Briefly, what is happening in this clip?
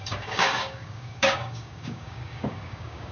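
Metal dishes and pots being handled, with several sharp clanks of steel trays, bowls and pots.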